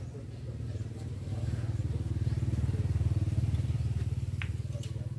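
A motorcycle engine running past, its fast low pulsing growing louder to a peak a little past halfway and then fading.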